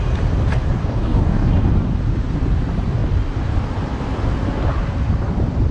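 Wind buffeting the microphone of a camera riding on a moving bicycle: a steady low rumble, with a short sharp click about half a second in.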